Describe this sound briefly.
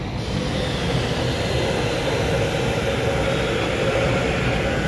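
Street traffic: vehicle engines and tyres running steadily.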